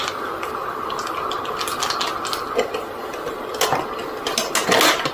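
Scattered light clicks and taps of hands handling cardboard packaging as the RC truck is taken out of its box insert, with one sharper knock about five seconds in, over a faint steady room hum.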